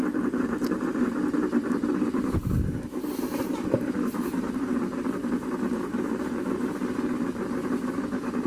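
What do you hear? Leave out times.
A steady low mechanical hum with no speech.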